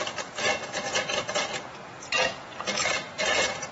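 Ice cubes clinking and rattling against each other and stainless steel as they are picked by hand from an ice bucket for a cocktail shaker: a string of small, faint clicks with a sharper clink a little over two seconds in.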